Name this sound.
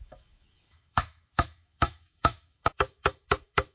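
hatchet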